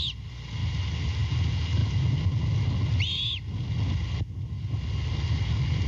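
Great horned owlet giving two short, high, raspy begging screeches about three seconds apart, over a steady low rumble.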